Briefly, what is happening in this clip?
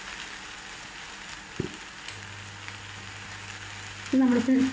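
Shrimp and pineapple fried rice sizzling steadily in a frying pan on the heat, with a light crackle.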